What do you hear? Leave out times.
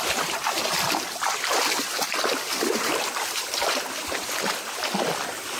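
Feet wading through a shallow stream: irregular splashing and sloshing of water around the legs with each step, over the running water.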